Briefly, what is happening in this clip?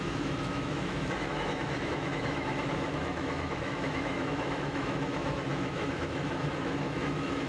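Caterpillar 330D L excavator's C9 diesel engine running steadily under work.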